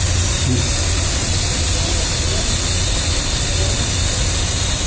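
Steady background hiss with a low hum underneath, unchanging throughout.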